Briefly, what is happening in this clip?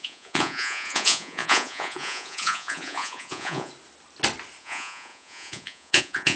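Bathwater sloshing and splashing in a tub as a toddler stands and moves in it, with many sharp, irregular slaps and taps.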